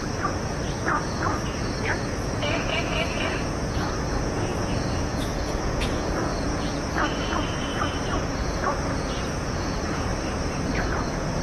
TaoMi River, Puli Township - Frogs sound
Dogs barking, Frogs chirping
Zoom H2n MS+XY
Puli Township, 桃米巷29-6號, 29 April 2015, ~22:00